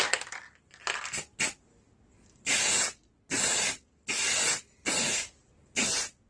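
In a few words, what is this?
spray can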